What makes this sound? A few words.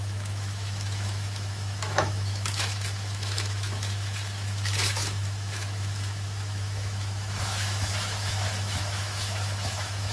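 frying food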